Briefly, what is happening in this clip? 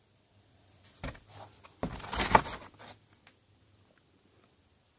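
Cardboard firework boxes and packaging being handled and shifted about in a carton: spells of rustling and scraping with light knocks.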